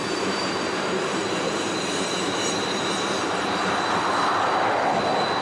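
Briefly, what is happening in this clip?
A long string of loaded tank cars rolls around a tight curve, the wheel flanges giving a steady high-pitched squeal over the rolling rumble of the wheels.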